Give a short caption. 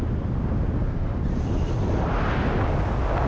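Rushing air buffeting the camera's microphone in fast speed-wing flight.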